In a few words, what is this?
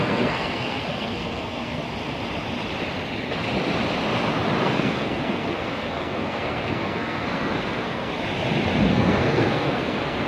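wind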